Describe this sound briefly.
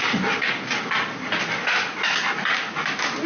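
A large dog sniffing and panting at close range, in short irregular puffs of breath.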